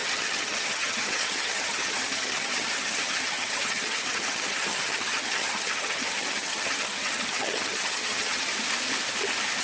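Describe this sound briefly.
Steady rush of running water from a stream and waterfall.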